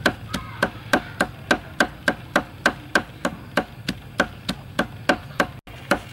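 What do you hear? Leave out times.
Metal cleaver chopping red chilies on a chopping board.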